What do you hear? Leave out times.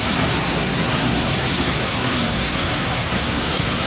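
Steady hiss and patter of water spray from a running lawn sprinkler, falling like rain.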